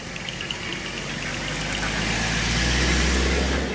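A motor vehicle driving past close by, a low rumble with tyre and engine noise that swells over about three seconds and drops away suddenly near the end.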